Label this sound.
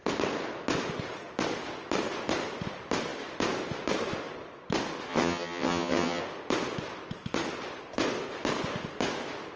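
fireworks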